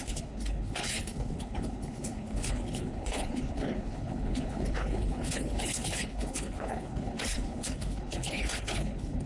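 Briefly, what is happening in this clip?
Hands folding and turning a large, wet mass of pizza dough on a marble counter.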